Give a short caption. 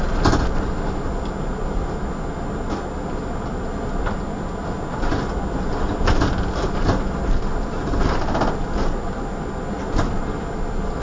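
City bus running, heard from the front of the vehicle.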